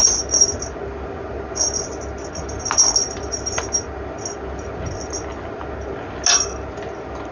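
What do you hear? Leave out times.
A small metal bell on a cat teaser toy jingling in short, irregular bursts as the toy is swung and batted about, some bursts starting with a sharp tap.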